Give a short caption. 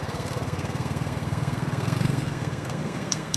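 Street traffic passing.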